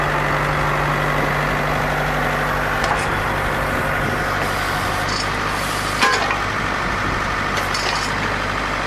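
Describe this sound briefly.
John Deere 970 tractor's three-cylinder diesel engine running steadily while the backhoe's hydraulics swing the boom and work the bucket.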